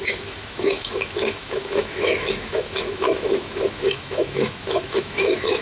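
Close-miked, closed-mouth chewing of a last mouthful of McDonald's pie: soft, even chews at about three a second, with small wet clicks of the mouth.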